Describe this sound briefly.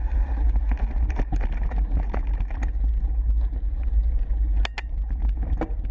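Mountain bike ridden over dirt singletrack, heard from a bike-mounted camera. Steady wind buffeting on the microphone and tyre rumble over the dirt, with frequent sharp clicks and knocks as the bike rattles over bumps.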